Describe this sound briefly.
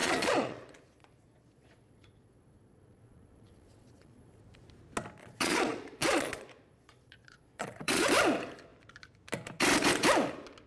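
Half-inch impact gun rattling off wheel lug nuts.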